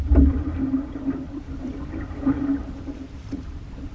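Water slapping against a small skiff's hull, with wind rumbling on the microphone, loudest in the first second. A faint steady hum and a few light knocks run under it.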